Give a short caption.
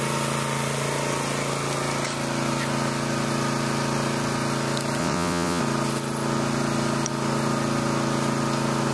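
Small engine running steadily at a constant speed, an even drone that holds its pitch throughout.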